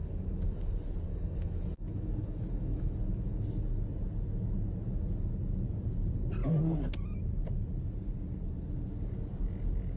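Steady low rumble of a car driving on the highway, with a momentary break about two seconds in.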